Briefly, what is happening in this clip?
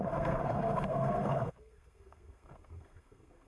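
Underwater handling noise from a spearfisher's gear.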